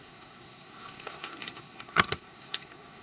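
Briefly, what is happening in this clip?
Plastic LEGO pieces clicking and tapping against each other and the LEGO baseplate as they are handled: faint, scattered light clicks at irregular intervals.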